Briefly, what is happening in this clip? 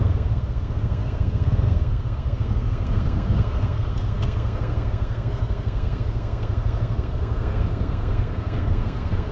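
Scooter on the move: a steady, unbroken rumble of its small engine and road noise.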